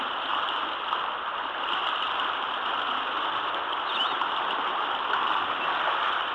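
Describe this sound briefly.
Continuous splashing and rushing water echoing around an indoor swimming pool as a playboat kayak is paddled and spun hard, its hull and paddle churning the surface.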